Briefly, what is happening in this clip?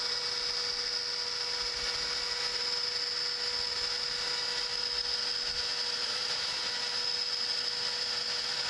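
CNC machine spindle running steadily with a high whine while counterboring holes in an 8 mm metal plate for metal screws.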